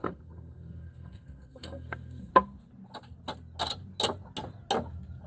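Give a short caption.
Chickens clucking.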